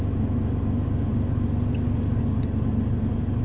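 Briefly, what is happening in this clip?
Mitsubishi Fuso Aero Star KL-MP37JK city bus engine idling steadily with the bus stationary, heard from inside the passenger cabin, with a few faint clicks.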